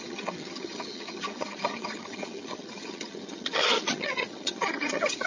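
Wet feathers being pulled from scalded chickens, a run of small rips and ticks, with a short splash about three and a half seconds in as a chicken is swished in a bucket of hot water. Near the end a high, warbling sound comes in.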